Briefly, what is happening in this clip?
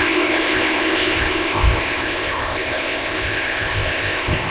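Handheld hair dryer blowing on hair, a steady rush of air with a constant hum.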